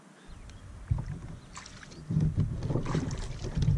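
Wind rumbling on the microphone, with water splashing and knocks against a plastic kayak's hull as it is pushed off the shallows and climbed into. The wind and splashing get louder about two seconds in.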